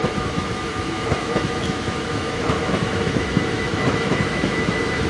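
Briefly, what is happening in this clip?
NS Sprinter electric passenger train running over a level crossing.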